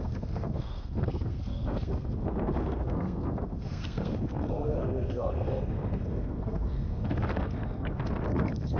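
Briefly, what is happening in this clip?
Wind buffeting the microphone.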